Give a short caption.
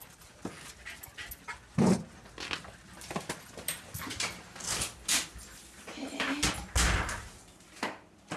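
A dog making short sounds among a run of knocks and rubbing from a jostled, handheld camera.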